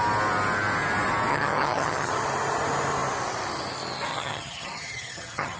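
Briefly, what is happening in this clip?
Electric angle grinder with a wire cup brush scouring a metal mesh grille, its motor whine wavering in pitch as the load changes.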